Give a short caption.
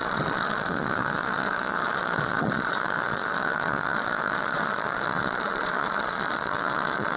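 Boat engine running steadily, heard from on deck, with a few short knocks.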